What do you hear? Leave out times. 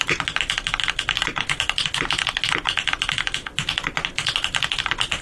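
Fast continuous typing on an aluminium gasket-mount mechanical keyboard (Monstargear XO K80 Alu) with Krytox-lubed Gateron X switches, PBT keycaps and foam and tape-mod dampening. Dense key clacks, with three short breaks in the typing.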